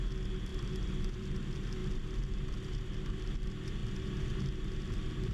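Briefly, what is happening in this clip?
Light aircraft engine and propeller of a homebuilt Volksplane VP-2 running steadily at takeoff power, heard from inside the cockpit, as the ski-equipped plane takes off from snow and climbs out.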